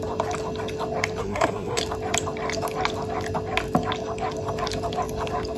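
A spatula stirring foamy liquid soap mixture in a stainless steel bowl: wet sloshing with many quick, irregular clicks and scrapes of the spatula against the bowl. A steady faint hum runs underneath.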